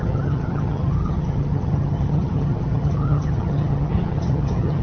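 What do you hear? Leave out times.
Birds chirping and calling over a steady low rumble.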